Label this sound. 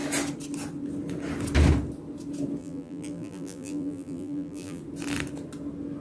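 scissors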